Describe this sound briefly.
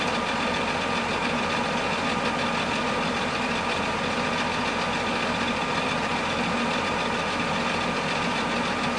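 Steady running drone of a farm vehicle's engine, heard from inside its cab, with several even whining tones over it and no change in speed.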